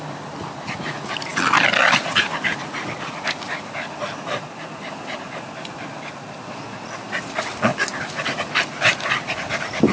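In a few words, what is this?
dog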